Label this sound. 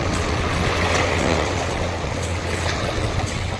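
sea ambience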